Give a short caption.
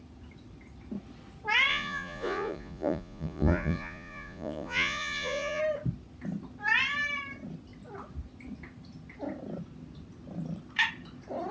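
Domestic cats meowing at the person feeding them, a string of about eight demanding meows, most of them arching up and falling in pitch, one of them long and drawn out; these are begging-for-food cries.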